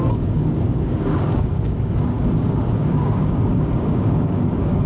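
A 2001 Volvo V40's 2.0-litre 16-valve four-cylinder engine running while driving, heard from inside the cabin together with steady road noise.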